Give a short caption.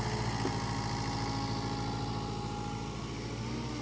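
Mini excavator's diesel engine running, with a hydraulic whine that rises and falls in pitch as the boom and bucket move, and a few short knocks of the bucket working the dirt.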